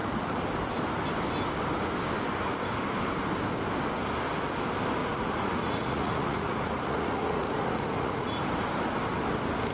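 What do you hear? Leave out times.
Steady jet engine noise of a Boeing 787 climbing away at takeoff power, a loud even rush with no breaks.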